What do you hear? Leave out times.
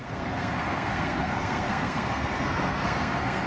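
Airbus A310-304(F) freighter's twin jet engines on final approach with gear down.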